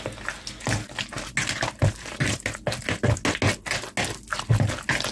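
A bare hand mixing raw chicken pieces into a wet spice paste in a glass bowl: irregular squishing and slapping, several short sounds a second.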